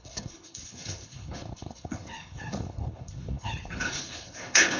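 Short, high chirping animal calls, a few in quick succession and then another short run, over quiet shuffling and knocking. A brief sharp noisy burst comes near the end.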